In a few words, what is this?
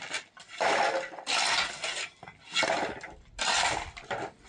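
scraping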